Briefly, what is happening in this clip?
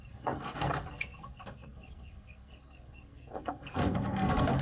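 Insects chirping in a steady, even pulse.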